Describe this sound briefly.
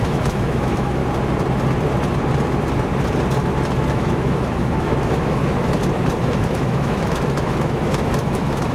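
Steady road and wind noise heard from inside a car's cabin, driving on a highway in high winds and blowing snow, with a low engine and road hum and scattered faint ticks.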